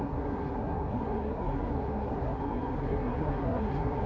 Berlin: Vermessungspunkt Maybachufer / Bürknerstraße - Klangvermessung Kreuzkölln ::: 20.08.2010 ::: 01:21